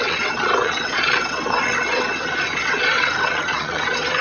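Truck-mounted borewell drilling rig running steadily, its engine and drill head making a dense, continuous mechanical noise as the bore flushes out muddy water.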